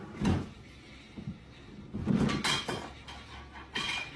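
A handful of irregular knocks and clatters: a cat clambering on a plastic trash can and knocking against its lid.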